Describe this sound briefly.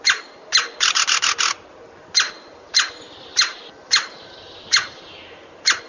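Woodpecker knocking.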